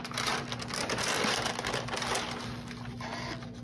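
Paper pattern overlay and fabric rustling and crinkling as they are handled on the pressing mat, busiest in the first two and a half seconds and loudest about one and a half seconds in, then dying down to a few small crackles.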